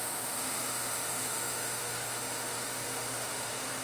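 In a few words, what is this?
hum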